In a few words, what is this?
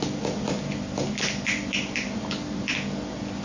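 plastic handling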